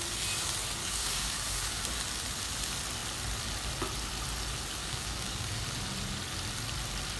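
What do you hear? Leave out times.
Onion and spice paste sizzling steadily in hot oil in a nonstick wok, just after a little water has been added, while a spatula stirs it.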